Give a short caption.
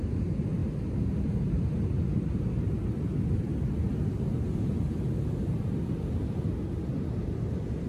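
Storm-driven ocean surf breaking offshore and washing up the beach, a steady low rumble of waves with no pause.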